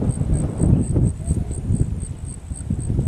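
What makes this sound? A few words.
insect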